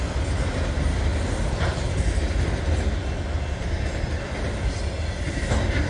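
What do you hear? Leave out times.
Manifest freight train cars rolling past close by: a steady rumble of steel wheels on the rails, with a few sharp clicks from the rail joints.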